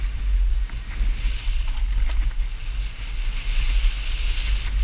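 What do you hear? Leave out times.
Wind buffeting an action camera's microphone on a fast mountain-bike descent, a heavy steady rumble, over the hiss of knobby tyres rolling on a dry dirt trail. The hiss swells and eases with the terrain.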